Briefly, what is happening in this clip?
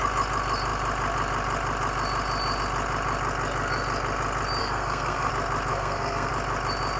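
Navistar VT365 6.0-litre V8 turbodiesel running just after starting.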